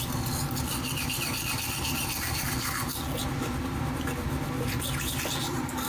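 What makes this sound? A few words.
toothbrush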